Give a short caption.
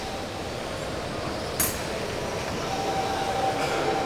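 Several 1/12-scale GT12 electric RC race cars running on a carpet track in a reverberant hall. Their electric motors whine high, rising and falling as they accelerate and brake, with a recurring steady tone and occasional sharp clicks.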